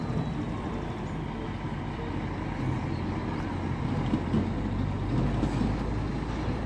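Diesel engine of a fuel tanker truck towing two tank trailers, running steadily as the rig drives slowly.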